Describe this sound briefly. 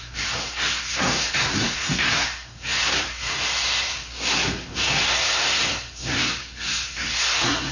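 A cloth rag rubs in quick, uneven strokes over chalk-painted wood, wiping back black furniture wax.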